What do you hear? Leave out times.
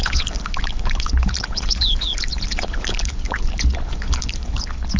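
Water running down a shallow muddy channel crowded with small fish, with many quick splashes and slaps as they thrash at the surface. Short high chirps come and go over it.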